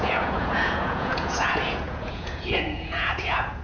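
A man whispering in short breathy phrases.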